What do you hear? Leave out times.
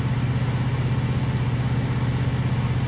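Steady low machine hum, unchanging throughout, with most of its weight in a low drone.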